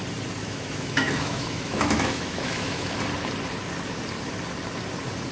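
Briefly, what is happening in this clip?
Chicken pieces frying in oil and garlic in a steel wok, a steady sizzle.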